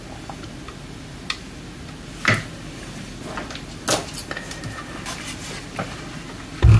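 Scattered light clicks and taps from multimeter probes and test leads being handled on a workbench, with a louder, deeper thump near the end.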